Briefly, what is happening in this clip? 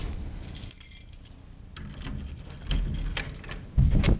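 A bunch of keys jangling at a door, with sharp clicks and a few heavier knocks from the lock and handle as the door is unlocked and opened.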